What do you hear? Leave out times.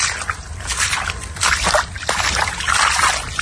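Footsteps sloshing through shallow water and wet grass.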